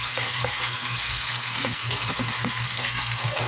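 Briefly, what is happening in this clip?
Sardine sisig mixture of sardines, garlic, onion and red bell pepper frying in a wok: a steady sizzle with small scattered crackles as it is cooked down to dry out.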